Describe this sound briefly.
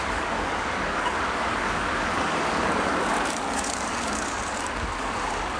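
Road traffic on a city street.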